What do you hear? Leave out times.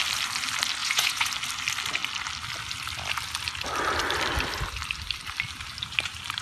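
Bacon sizzling in a cast iron skillet over campfire coals, a steady high hiss with many small crackling pops of spitting fat.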